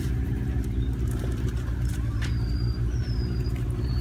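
Motor vehicle engine idling steadily, with an even low hum that does not change.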